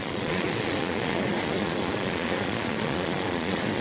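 Steady rushing background noise, even and unbroken, with no distinct events.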